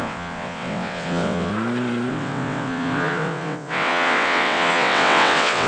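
Rally car engines revving hard on a gravel forest stage. The pitch climbs, dips at a gear change about a second in, then climbs again before cutting off abruptly. After a stretch of rushing noise, another car's engine comes in near the end, its pitch rising.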